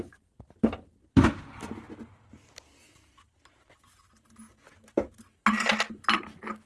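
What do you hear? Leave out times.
Metal clinks, knocks and scrapes of a spanner and an e-bike hub motor being handled on a wooden workbench.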